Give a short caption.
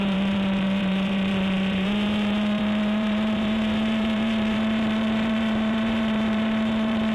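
Motor and propeller of a radio-controlled P-51 Mustang model in flight, picked up close by the onboard camera: a loud, steady buzzing drone. Its pitch steps up and down a little a few times with throttle changes.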